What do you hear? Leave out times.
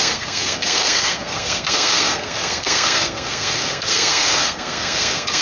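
Stiff-bristled push broom scrubbing across artificial turf in repeated strokes, a rough swishing scrape with each stroke as it brushes granular infill into the grass blades.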